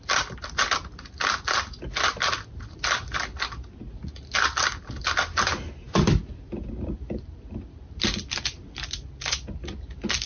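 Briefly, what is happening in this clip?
Plastic speedcubing puzzles being turned fast by hand: bursts of rapid clicking and rattling turns with short pauses between them.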